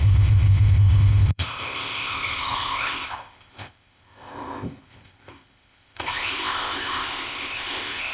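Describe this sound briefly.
Power tools working timber, heard in several short clips that cut in and out abruptly.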